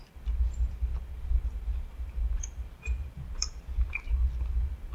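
A person chewing a mouthful of crispy chicken sandwich: faint soft mouth clicks and smacks, scattered and irregular, over a low steady background rumble.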